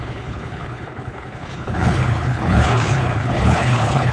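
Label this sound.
motorcycle engine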